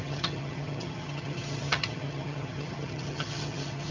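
A sheet of printer paper being folded and pressed flat on a table, giving a few faint ticks and rustles, the clearest about two seconds in, over a steady low hum.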